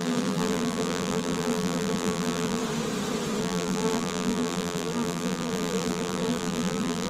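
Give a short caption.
Many honey bees buzzing in a steady, overlapping hum as they fly in and out of the hive entrance of a busy colony.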